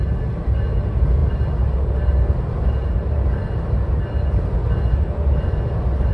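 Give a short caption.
A loud hiss of air venting.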